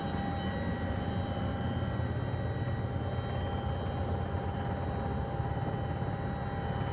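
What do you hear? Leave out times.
Helicopter cabin noise: a steady, loud rotor and engine drone with a constant turbine whine over it.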